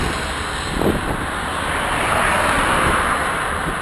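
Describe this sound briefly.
Road traffic passing close, with steady wind rushing over a bicycle-mounted camera's microphone.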